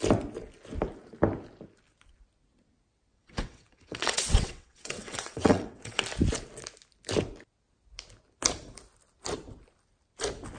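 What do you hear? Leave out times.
Hands kneading, pressing and stretching glossy slime mixed with foam beads, giving irregular squishes and soft thunks.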